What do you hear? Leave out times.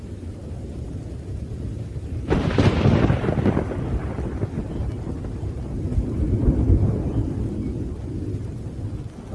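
Thunderstorm: rain falling with continuous rolling thunder.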